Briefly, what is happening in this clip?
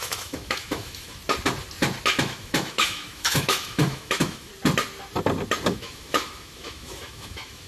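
Hammering on bamboo siding poles.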